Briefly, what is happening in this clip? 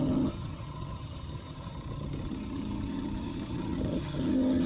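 A 2018 KTM EXC TPI fuel-injected two-stroke dirt bike engine being ridden, its pitch rising and falling again and again as the throttle is opened and closed, with a few sharp knocks from the bike over rough ground.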